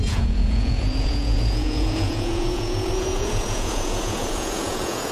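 Jet turbine engine spooling up: a slowly rising whine over a heavy steady roar, with a brief sharp whoosh about a quarter second in.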